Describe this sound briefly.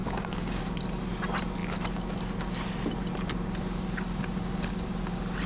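Luggage being loaded into a car's trunk over a steady low hum.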